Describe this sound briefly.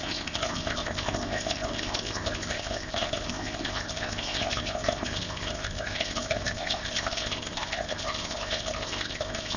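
Aquarium water trickling and bubbling steadily, with fine crackling pops throughout.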